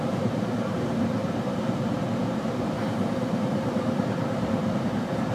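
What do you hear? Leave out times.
Amtrak Pacific Surfliner passenger train in motion, heard from inside the passenger car: a steady rumble of the wheels on the rails with a thin steady hum.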